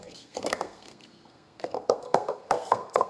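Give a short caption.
Green plastic sport-stacking cups clattering as they are rapidly stacked into pyramids and swept back down on a stacking mat.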